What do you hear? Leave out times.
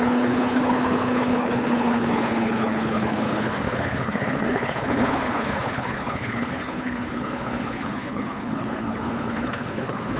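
Honda CB600F Hornet's inline-four engine heard from the rider's position under way, its pitch rising and falling with throttle and gear changes over a steady rush of wind noise.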